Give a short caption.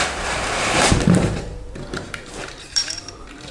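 Handling noise as a small metal laser projector is worked free of a foam insert in a hard carrying case and lifted out.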